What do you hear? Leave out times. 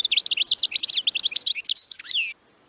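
A European goldfinch singing.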